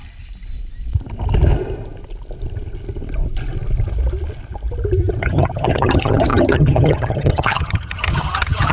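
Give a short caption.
Underwater camera audio during a spearfishing dive.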